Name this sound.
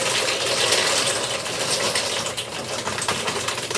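pasta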